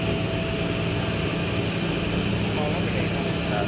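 Woodworking machinery running in the workshop, a loud steady drone with constant low hum tones and a steady higher whine.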